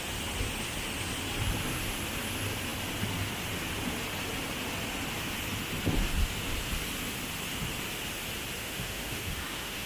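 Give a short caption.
Steady outdoor hiss of forest ambience.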